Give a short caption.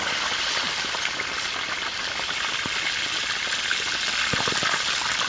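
A large pork joint deep-frying in a wok of hot oil.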